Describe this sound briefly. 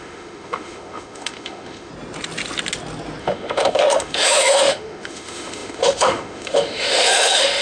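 Cordless power driver with a socket running in several short bursts, turning the bolts of a scooter's front brake caliper. Between the bursts there are light clicks and handling noises.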